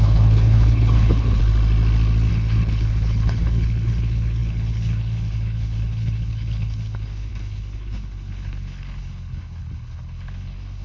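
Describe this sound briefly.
Land Rover Series 3 engine running.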